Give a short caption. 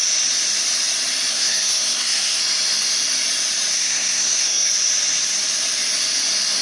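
Milling machine end mill cutting pockets into a stainless steel roll.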